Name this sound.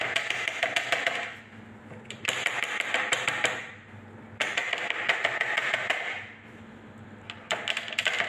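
wire rack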